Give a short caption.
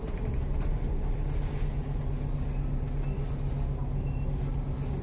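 Public bus engine running at a steady pitch with a low road rumble, heard from inside the bus.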